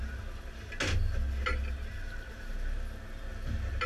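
Low rumble on a sport-fishing boat's cockpit, with three sharp knocks of gear on the deck, the loudest about a second in and another near the end.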